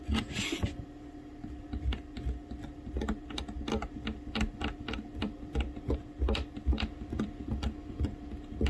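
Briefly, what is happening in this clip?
X-Acto knife blade scraping and scratching watercolor paper to lift out small highlights: faint, irregular ticks and short scratches, with a few longer scrapes. A low steady hum runs underneath.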